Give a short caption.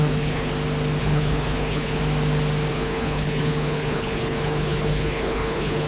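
Steady electrical hum, a few low tones held unchanged, over an even hiss: the background noise of an old recording's sound track.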